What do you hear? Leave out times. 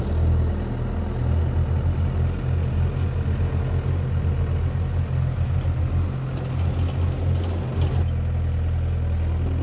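Heavy diesel earthmoving machinery running with a deep, steady engine drone.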